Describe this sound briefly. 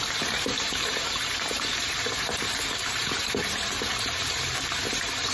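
Marinated chicken pieces deep-frying in hot oil: a steady sizzle, broken by a few sharp clicks.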